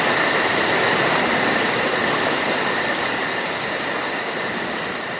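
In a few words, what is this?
cricket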